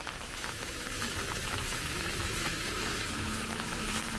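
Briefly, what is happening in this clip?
Rain falling steadily, an even wash of noise.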